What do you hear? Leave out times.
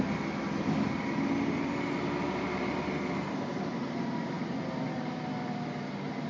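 Bus heard from inside the passenger saloon: a steady engine and road drone with faint whining tones that slide gently in pitch.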